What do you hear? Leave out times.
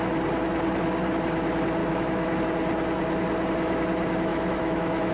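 Yanmar AW82GV rice combine harvester's diesel engine running steadily while its unloading auger discharges rice grain.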